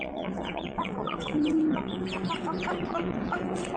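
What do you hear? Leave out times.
Chickens clucking and calling.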